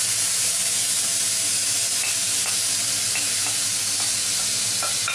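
Mashed aubergine sizzling steadily in hot olive oil in a frying pan, cooking off its excess liquid. A few light clicks from a wooden spoon scraping it out of a bowl come through in the middle.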